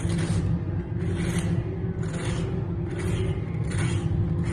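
Vegetable peeler scraping the ridged skin off a bitter gourd (karela), in repeated short scraping strokes about one a second, faint over a steady low hum.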